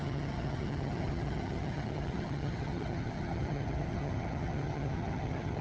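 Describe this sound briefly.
River water rushing steadily over shallow rock ledges, with a waterfall falling nearby, a continuous even wash of water noise.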